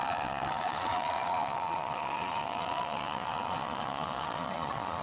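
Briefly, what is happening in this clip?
Model goods train running past: the Class 31 model diesel's DCC sound-decoder engine note together with the rolling of the wagon wheels on the track, slowly fading as the train draws away.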